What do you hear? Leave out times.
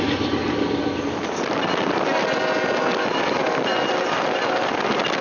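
Freight train rolling past, steel wheels squealing and clicking over the rails.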